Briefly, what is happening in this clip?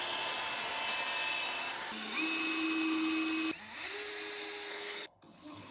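Power tools running in a string of short clips that start and stop abruptly, among them a Ryobi sliding miter saw cutting pine boards. The motor pitch holds steady within each clip and steps up or down between them.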